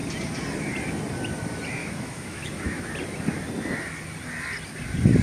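Crows cawing now and then over a low rumble of wind, with a gust of wind buffeting the microphone near the end.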